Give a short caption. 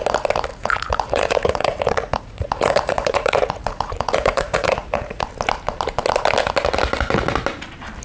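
Sharp clicks and taps from lip gloss tubes handled at the microphone.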